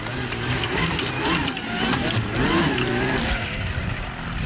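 Electric snowmobile running through a tight snow course: its track clattering and hissing over packed snow, with a motor whine whose pitch rises and falls as the rider works the throttle. It is loudest as it passes close, about two and a half seconds in.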